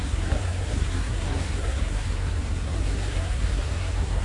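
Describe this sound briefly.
Steady rushing noise with a strong deep rumble underneath.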